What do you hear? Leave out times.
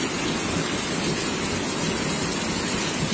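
Heavy rain pouring down together with the rush of a muddy flash-flood torrent, a steady, loud, unbroken noise.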